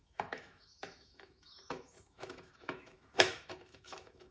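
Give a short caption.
Plastic engine cover being pushed and knocked into place over the coil packs of a BMW M52 straight-six.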